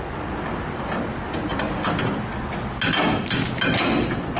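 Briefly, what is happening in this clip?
Irregular metallic clicks and knocks of hand tools on a Chrysler 9.25 rear axle as the side bearing adjuster is turned with a long adjuster tool and wrench.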